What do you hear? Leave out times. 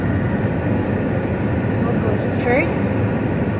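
Steady road and engine noise heard from inside a moving car's cabin.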